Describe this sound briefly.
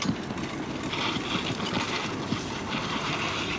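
Bicycle riding along a paved road: a steady rush of rolling and wind noise with frequent small clicks and rattles from the bike.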